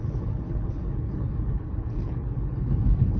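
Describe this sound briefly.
Steady low rumble of a car's engine and road noise, heard from inside the cabin while driving, with a few faint ticks.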